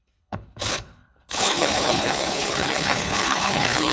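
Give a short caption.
Cordless ratchet spinning fasteners in during reassembly of a truck's shifter area: several short bursts.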